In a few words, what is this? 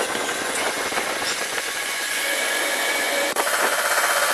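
sheet metal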